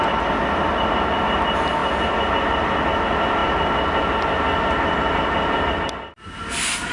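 Class 66 diesel freight locomotive running past at the head of a train of wagons, giving a loud, steady mix of engine and wheel noise with a held whine. Near the end the sound drops out abruptly for a moment, then resumes with a whine that rises in pitch.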